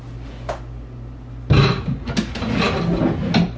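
Low steady room hum, then from about halfway a run of knocks and scraping as furniture is shifted into place.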